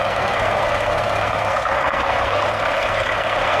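MTZ-80 tractor's four-cylinder diesel engine running steadily while its front loader lifts a round hay bale onto a trailer.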